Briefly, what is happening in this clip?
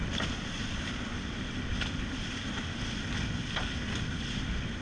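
Racing catamaran under sail: water rushing past the hulls and wind buffeting the microphone, with scattered clicks and knocks from the rigging and gear.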